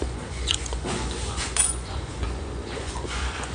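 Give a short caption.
Close-up eating sounds of a man eating Khmer rice noodles in soup with chopsticks: chewing and mouth smacks with frequent sharp clicks, over a steady low hum.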